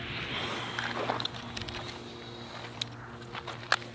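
Footsteps crunching on dry desert dirt while walking up to the targets, with a couple of light clicks about three seconds in and near the end.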